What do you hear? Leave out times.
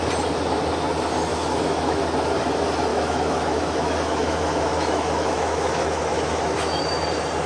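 Covered hopper freight wagons rolling slowly past during shunting: a steady rumble of wheels on rail over the constant drone of a diesel shunting locomotive's engine.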